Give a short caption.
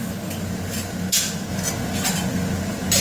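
Metal spoon clinking and scraping against a steel bowl while mixing onion and gram-flour (besan) batter, as irregular clicks over a steady low hum.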